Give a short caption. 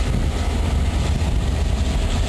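A freight train hauled by three EMD diesel locomotives rolls past, with a steady low rumble and a run of short wheel clicks over the rail joints early in the passage.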